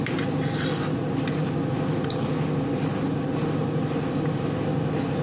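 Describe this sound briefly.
A steady mechanical hum with several held tones, like a fan or motor, runs throughout. Over it come scattered light taps of a knife slicing tomatoes on a cutting board.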